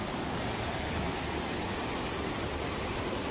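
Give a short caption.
Muddy flash-flood water rushing in a wide torrent: a steady, unbroken rush of water.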